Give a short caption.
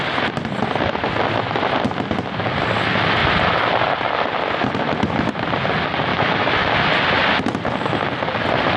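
Aerial fireworks shells bursting in quick succession, a dense run of bangs over a continuous crackle of bursting stars.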